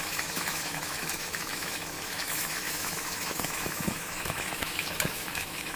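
Marinated chicken hearts deep-frying in hot oil in an aluminium kadai: a steady sizzling crackle with scattered small pops.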